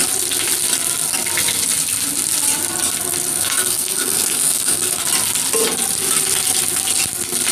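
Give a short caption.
Cubed onion pieces sizzling and crackling in hot refined oil in a kadhai as they are lightly fried, stirred with a metal spatula whose scrapes and taps on the pan come through as frequent small clicks.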